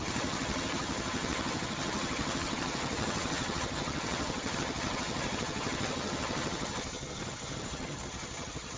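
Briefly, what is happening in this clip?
Sawmill band saw running and ripping dry teak offcuts into 2 cm boards.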